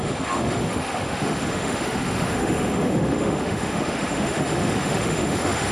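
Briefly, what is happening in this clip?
Fire engine's diesel engine running and pulling out of the firehouse, a steady heavy rumble.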